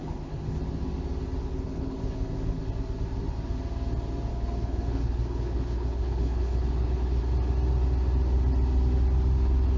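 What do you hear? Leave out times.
Toyota Aygo engine revved above idle and held there, running steadily and growing gradually louder.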